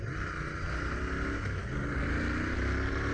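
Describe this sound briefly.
Royal Enfield Continental GT motorcycle engine under way.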